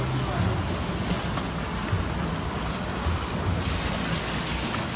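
Steady rushing and splashing of water churning in an artificial rocky pool. It turns a little hissier about four seconds in.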